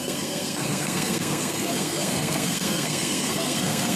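Automatic liquid pouch packing machine running: a steady mechanical hum with a few faint clicks.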